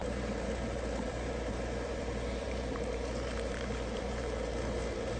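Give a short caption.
Water poured from a kettle into a glass mug of fresh mint leaves: a couple of light clicks.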